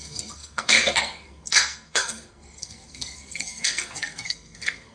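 Metal wire whisk beating eggs in a glass bowl, its wires striking the glass in a handful of sharp, irregularly spaced clinks.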